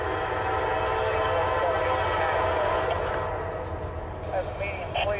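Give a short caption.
Freight locomotive's multi-tone air horn sounding the grade-crossing signal as the train approaches: two long blasts, a shorter one and a final long one, growing louder. A steady low rumble from the oncoming train runs underneath.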